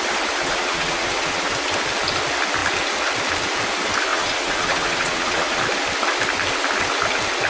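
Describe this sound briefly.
Steady rain falling, with a dense scatter of single drop ticks through the hiss.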